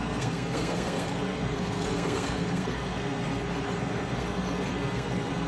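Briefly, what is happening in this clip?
Steady low mechanical hum of a Kellenberger universal cylindrical grinder standing powered up at idle.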